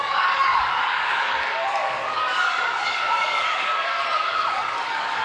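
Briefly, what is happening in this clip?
Young teammates on the pool deck shouting and cheering on swimmers during a freestyle race, many overlapping drawn-out yells that go on throughout.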